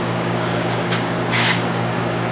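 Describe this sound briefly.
Light taps on the loosened head of a mini-mill, nudging the spindle round to bring it into tram.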